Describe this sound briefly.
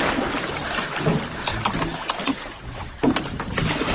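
Scattered knocks and clicks from a person handling a Sea-Doo Spark jet ski as it sits in the water, over a low rumble.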